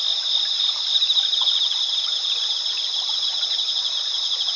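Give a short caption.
Dense chorus of autumn insects singing at night: several overlapping high, steady trills.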